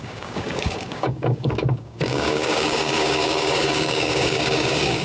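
Cordless power tool spinning out bolts from a minivan sliding door's inner panel: a few short trigger bursts, then a steady motor run of about three and a half seconds that stops just before the end.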